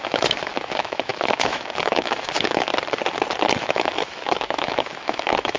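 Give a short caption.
Heavy rain falling on a tarp shelter overhead: a dense, uneven patter of drops that never lets up.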